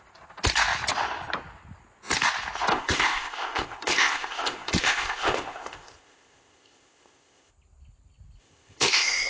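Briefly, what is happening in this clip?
Brigade BM-9 9mm AR-9 pistol fired semi-automatically.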